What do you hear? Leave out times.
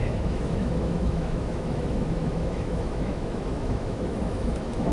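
Running noise heard inside a moving passenger train carriage: a steady low rumble of the wheels on the track.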